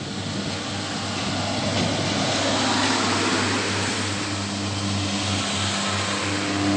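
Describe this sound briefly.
Class 144 Pacer diesel railbus passing close alongside the platform.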